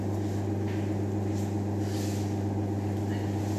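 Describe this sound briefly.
Steady hum of a kitchen extractor hood fan, with scattered light clicks and knocks of a spatula against a frying pan.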